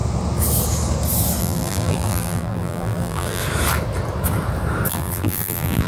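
Footsteps crunching on gravel track ballast over a low wind rumble on the microphone, with a few sharp clicks near the end.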